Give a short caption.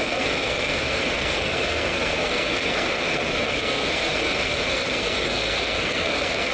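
Steady city street traffic at a busy intersection: car and van engines idling and passing.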